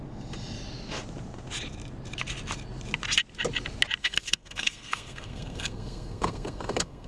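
Irregular clicks, scrapes and rustles of something being handled inside a parked car, loudest about halfway through, over the low steady hum of the car idling in Park.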